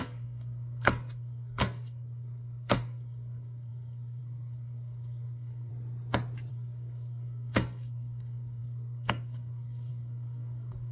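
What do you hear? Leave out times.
Kitchen knife slicing white button mushrooms on a wooden cutting board.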